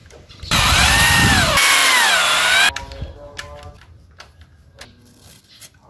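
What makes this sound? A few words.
electric drill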